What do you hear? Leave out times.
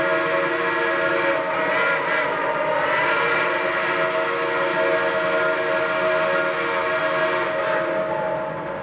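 Chime steam whistle of a Shay geared steam locomotive blowing long blasts.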